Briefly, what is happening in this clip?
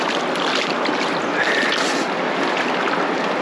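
Steady rush of flowing river water.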